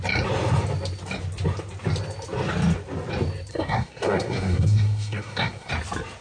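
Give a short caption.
Pigs grunting in a pen, a nursing sow and her piglets, among many short clicks and knocks.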